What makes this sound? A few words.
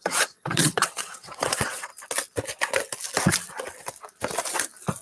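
shrink wrap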